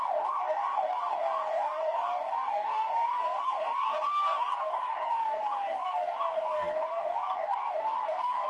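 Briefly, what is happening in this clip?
Several police car sirens sounding at once, some in a fast yelp and others in a slow rising-and-falling wail.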